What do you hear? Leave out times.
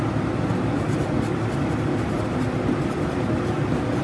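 A pencil writing on paper: faint, scratchy strokes.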